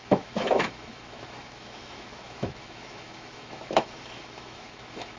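Several light knocks and clicks as a hand handles a Singer sewing machine in its plastic carrying case: a few close together at first, then single ones a second or more apart, over a steady faint hiss.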